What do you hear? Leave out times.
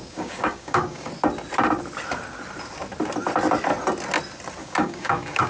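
Threaded ignition-switch bezel ring on a 1968 Chevrolet panel truck's dashboard being unscrewed by hand, making irregular clicks as the ring and switch turn against the dash.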